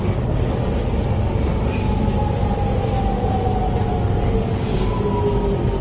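Siemens C651 train's traction motors whining with a slowly falling pitch as the train slows under regenerative braking, over a steady rumble of wheels on rail, heard inside the carriage. The whine is softer than usual because the train is braking at only half regenerative power.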